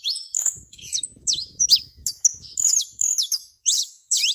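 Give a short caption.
Saffron finches singing and chirping: a dense, near-continuous run of quick high chirps, with a low rumble coming and going at times.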